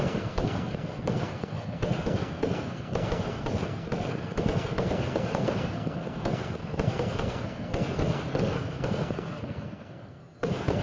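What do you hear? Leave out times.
#Watt 'Say Watt' consumer fireworks cake firing: rapid runs of launch shots and bursting bangs. They come in five volleys that each start suddenly and trail off, with short lulls between them.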